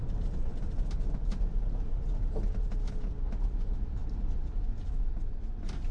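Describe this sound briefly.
Motorhome rolling slowly over a gravel drive, heard from inside the cab: a steady low engine and road rumble with frequent small crackles and pops from the stones under the tyres.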